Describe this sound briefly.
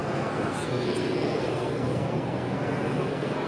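Steady jet aircraft noise: an even rushing drone with a low, constant hum underneath.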